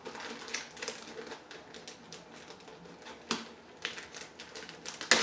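Plastic food bag crinkling and crackling as gloved fingers work it open, in irregular light clicks with a louder rustle about five seconds in.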